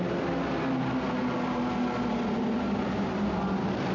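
Race car engines running, a steady drone whose pitch drifts slowly down and back up.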